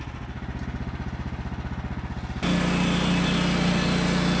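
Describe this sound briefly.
Small engine running steadily.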